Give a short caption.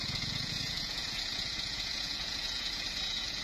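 Heavy diesel truck engines running.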